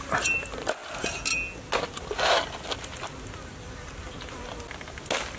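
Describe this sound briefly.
Cleaver chopping through baby crocodile meat and bone on a wooden chopping board.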